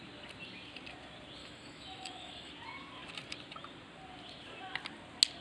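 Birds chirping faintly in the background, with a few light clicks and one sharp click near the end from the plastic top cover and a screwdriver being handled as a car tyre inflator compressor is taken apart.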